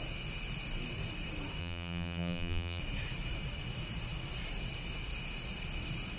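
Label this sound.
insects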